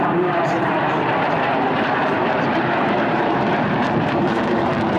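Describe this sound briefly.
Saab 37 Viggen's single afterburning Volvo RM8 turbofan, a loud, sustained jet noise from the aircraft flying its display.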